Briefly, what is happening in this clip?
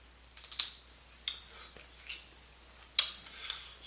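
A man eating boiled blue crab, close-miked: scattered sharp clicks, smacks and crackles of chewing and of crab shell being picked apart.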